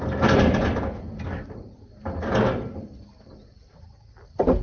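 Knocks and clatter of handled objects: a loud one that trails off over a second or so, a second smaller one, then a single sharp knock near the end.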